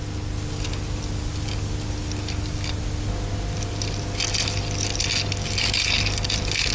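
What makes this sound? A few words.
jingling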